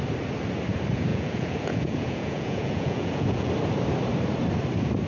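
Black Sea surf washing onto a pebble beach, with wind buffeting the microphone.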